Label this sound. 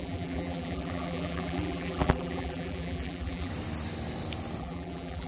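background hum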